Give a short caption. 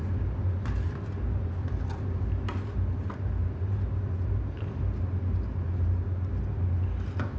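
A steady low machine hum, with scattered light knocks and clicks as a blade and hands work long sub sandwiches on a stainless steel counter.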